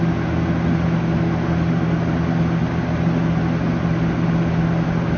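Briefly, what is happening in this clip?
1991 Eastern Electric 20-inch box fan, a rebadged Lasko 3723 with a three-speed Marco motor, running: a steady motor hum over rushing air.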